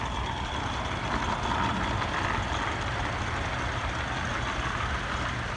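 Small Accucraft Ruby live-steam garden locomotive running with its train, a faint steady hiss of steam and running gear that swells about one and a half seconds in as it passes closest, then eases off.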